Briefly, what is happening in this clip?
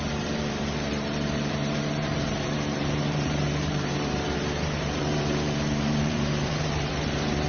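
Automatic tunnel car wash running on a car: a steady machine hum from its motors and pumps under an even hiss of spraying water, the hum's tone shifting a little now and then.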